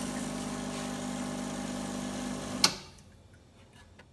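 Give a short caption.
Espresso machine's water pump humming steadily as it flushes water through the machine to rinse out descaling solution.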